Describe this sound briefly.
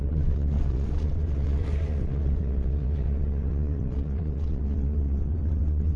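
Engine and road noise inside a moving vehicle's cab.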